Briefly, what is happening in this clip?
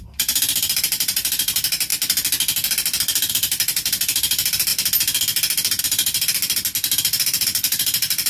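Ceiling hoist raising a model railway baseboard, its lifting mechanism making a fast, steady ratcheting clatter.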